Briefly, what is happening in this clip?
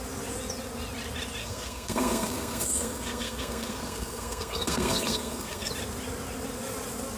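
Honeybees buzzing steadily around a hive opened for inspection. A few sharp knocks cut through.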